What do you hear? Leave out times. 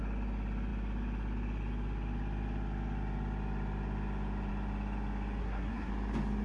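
Kubota L2501 compact tractor's three-cylinder diesel engine running steadily while the front loader works loam.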